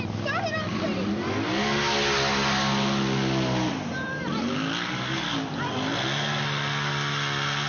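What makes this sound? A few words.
race car engine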